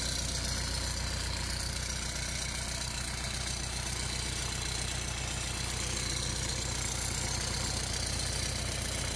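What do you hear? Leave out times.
Diesel engine of a 2002 Sreco Flexible 39 hp sewer rodder idling steadily.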